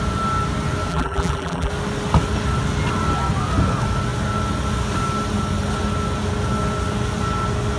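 Heavy diesel demolition machinery running with a steady low rumble, while a backup alarm beeps about once a second. A single sharp knock sounds about two seconds in.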